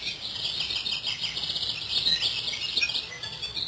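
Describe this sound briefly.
Many small birds chirping and twittering together in a dense, continuous chorus.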